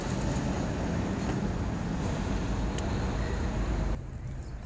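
Steady rumbling wind and rolling noise on the bike-mounted camera's microphone as the mountain bike is ridden. It cuts off suddenly about three and a half seconds in, leaving a quieter background.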